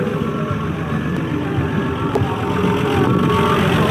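1954 Chevrolet Corvette's Blue Flame inline-six with triple Carter carburetors idling steadily, heard close over the open engine bay. A short louder bump comes a little after three seconds in.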